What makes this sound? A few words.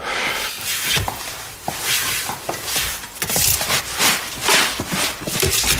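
knocks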